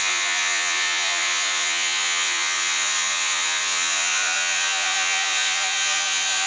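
Steady roar of a stadium crowd cheering, with faint sustained singing beneath it.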